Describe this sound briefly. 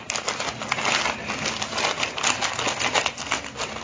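Plastic courier mailer bag being handled and torn open by hand: continuous crinkling and crackling of thin plastic film with small tearing sounds.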